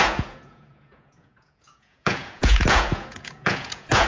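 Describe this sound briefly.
Henry lever-action .22 rifle firing Federal 36-grain rounds at steel targets: a string of sharp, short cracks in quick clusters.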